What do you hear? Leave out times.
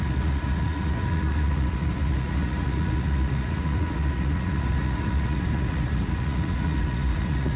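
A helicopter in flight, heard from on board: a steady, heavy low rumble of rotor and engine with a constant high-pitched whine over it.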